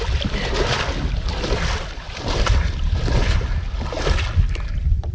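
Hands paddling and splashing the water beside a sit-on-top kayak, with wind rumbling on the microphone. The splashing thins out near the end.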